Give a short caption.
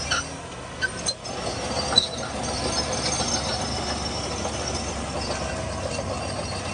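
Komatsu crawler bulldozer's diesel engine running steadily under load while it pushes soil with its blade, with its steel tracks clanking and giving short high squeaks now and then.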